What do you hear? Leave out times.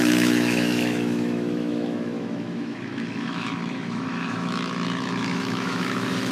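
Off-road race cars' engines running and revving as they pass, with the pitch rising and falling.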